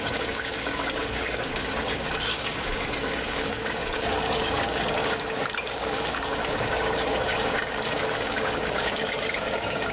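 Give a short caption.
Chili ingredients cooking in a pot on a gas stove: a steady wet sizzling hiss, with a spoon stirring and scraping through diced tomatoes and beans.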